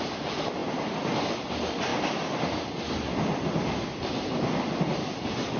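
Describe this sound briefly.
Freight train's container wagons passing at speed, their wheels clattering over rail joints in a steady run of clicks over a continuous rolling rumble.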